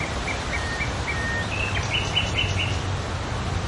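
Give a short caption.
Outdoor ambience: a steady hiss and low hum.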